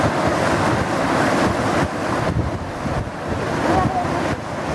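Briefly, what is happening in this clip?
Water of a small woodland stream cascade rushing steadily over rocks.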